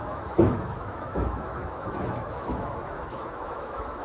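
Steady background chatter of a large flock of caged laying hens, with a sharp knock about half a second in and a couple of fainter knocks after it.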